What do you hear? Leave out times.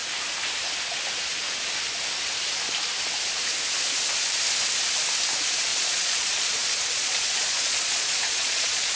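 Water running at a mostly frozen waterfall.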